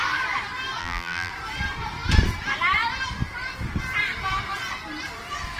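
A group of children chattering and calling out, many high voices overlapping, with a low thump about two and a half seconds in.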